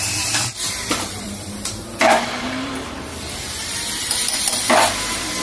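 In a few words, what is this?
lathe chuck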